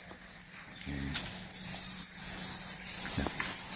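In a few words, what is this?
insects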